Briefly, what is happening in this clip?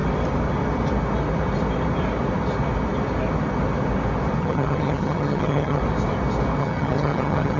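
Steady airliner cabin noise during descent: engines and rushing airflow heard from inside the cabin, deep and even, with a thin steady high whine on top.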